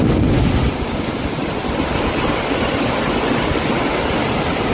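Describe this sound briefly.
Floodwater rushing steadily through a reservoir's bellmouth overflow spillway, swollen by storm rain, mixed with wind buffeting the microphone.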